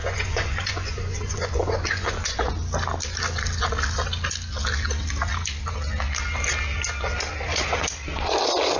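Close-miked chewing of braised pork leg, with many short wet, sticky mouth clicks and smacks. A louder stretch of noisy tearing and rustling comes about eight and a half seconds in, over a steady low hum.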